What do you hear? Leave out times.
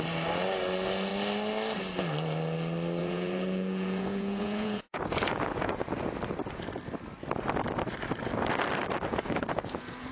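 Rally car engine under hard acceleration, its pitch climbing.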